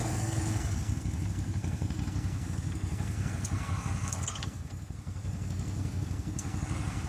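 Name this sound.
ATV engine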